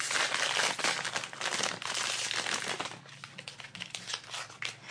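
Foil blind bag crinkling and crackling as it is handled and pulled open by hand, dense for about the first three seconds, then softer, sparser crackles.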